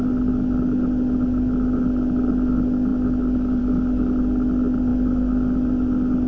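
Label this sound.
hum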